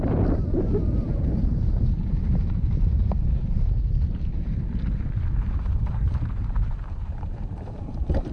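Wind buffeting the microphone: a loud, continuous low rumble that eases in the last couple of seconds, with a few faint clicks.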